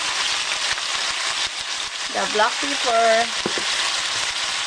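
Beef strips, onion and bell peppers sizzling steadily in a hot stainless steel frying pan, a continuous hiss. A few words are spoken about halfway through.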